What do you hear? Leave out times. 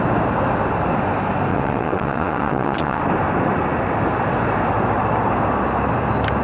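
Road traffic passing: lorry and van engines with tyre noise, steady throughout.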